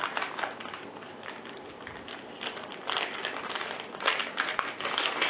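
Clear plastic packaging crinkling and rustling as it is handled, in irregular crackles that grow louder and busier in the second half.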